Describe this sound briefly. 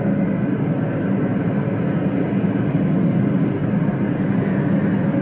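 Steady rushing wind of a tornado from a film soundtrack, played through the room's speakers.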